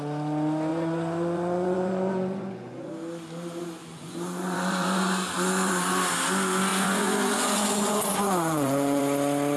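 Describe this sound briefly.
A racing-prepared Honda Civic hatchback's four-cylinder engine revving hard through a cone slalom. Its pitch climbs on each burst of acceleration and drops back as the driver lifts and brakes, several times over.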